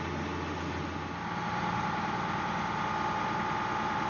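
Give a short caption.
John Deere tractor engine running steadily, heard from inside the cab.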